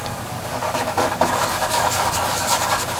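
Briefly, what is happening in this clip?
Fingertips rubbing soft pastel into textured pastel paper to blend it, a dry scratchy rubbing that goes on in steady strokes, with a few brief pauses.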